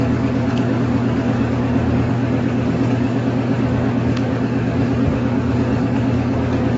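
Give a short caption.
Steady, low machine hum with a few faint light taps.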